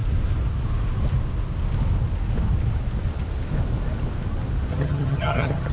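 Wind buffeting the microphone, a steady low rumble, at a windy riverside with choppy water; a voice is heard briefly near the end.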